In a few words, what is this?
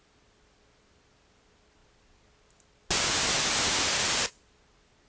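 test signal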